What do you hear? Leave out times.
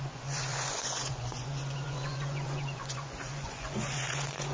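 Domestic hens clucking around a chicken run, with three short bursts of noise.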